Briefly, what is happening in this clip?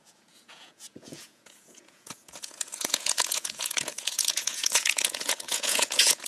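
A foil Pokémon booster pack being torn open and crinkled by hand.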